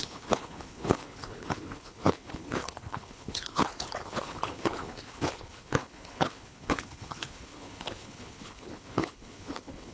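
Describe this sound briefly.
Crushed ice being bitten and chewed: a dense, irregular run of sharp crunches throughout.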